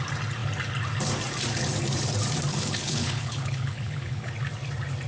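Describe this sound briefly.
Tap water running into a stainless steel sink, with uneven bursts of splashing as a young chimpanzee moves about under the stream.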